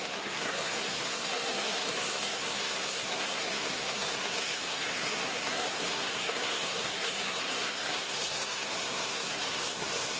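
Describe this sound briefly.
Beech 1900D's Pratt & Whitney PT6A turboprop engine running steadily on the ground, a constant engine whine with propeller noise.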